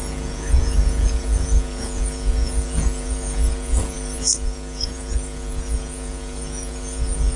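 Steady electrical mains hum with a low rumble underneath, the background noise of the recording microphone, with one brief high blip about four seconds in.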